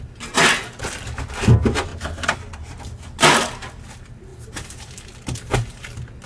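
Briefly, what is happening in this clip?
Trading cards being handled by hand: irregular clicks, taps and snaps as cards are flipped through and set down.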